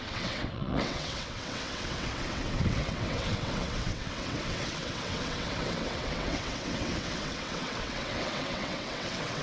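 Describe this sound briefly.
Sea surf washing on the shore, mixed with wind buffeting the microphone in a shifting low rumble.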